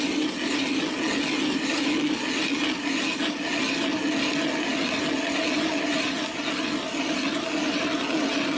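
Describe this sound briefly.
Motor-driven ice auger boring a hole through the ice, running steadily with a constant hum.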